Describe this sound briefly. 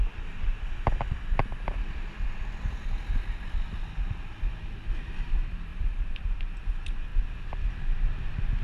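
Wind rumble on the microphone and tyre noise from a bicycle riding on an asphalt street, with sharp rattles as the bike and its wire basket go over bumps.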